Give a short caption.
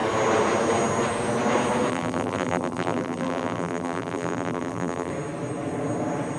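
Jet engines of a formation of Kawasaki T-4 trainers flying past overhead.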